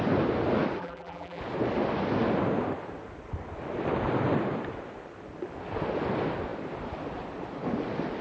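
Surf washing ashore on a small tropical caye, mixed with wind rumbling on the camcorder microphone; the rush swells and fades about every two seconds.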